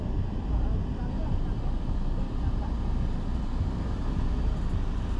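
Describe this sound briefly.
Steady low rumble of road and engine noise heard from inside a moving minivan's cabin.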